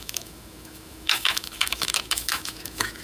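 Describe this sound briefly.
Thin clear plastic bear-shaped slime container being handled and opened. The plastic crackles and clicks.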